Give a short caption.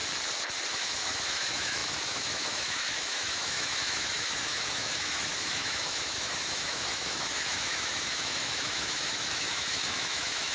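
Heavy rain falling steadily: a dense, even hiss of downpour with no thunder or other distinct sounds.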